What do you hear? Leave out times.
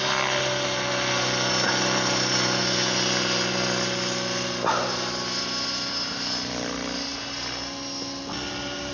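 Align T-Rex 600 radio-controlled helicopter flying overhead.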